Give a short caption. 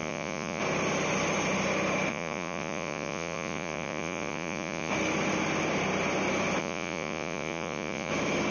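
Grinding mill running under load as a mix of rice husk and whole corn cobs is fed through it to be ground into bran.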